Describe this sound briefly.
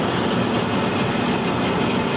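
Combine harvester running steadily at full work, a loud, unbroken machine noise, while it unloads grain through its auger spout into a trailer alongside.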